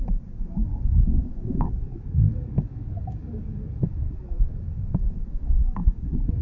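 Muffled underwater sound picked up by a submerged camera: a low, uneven rumble of moving water with scattered faint clicks and pops.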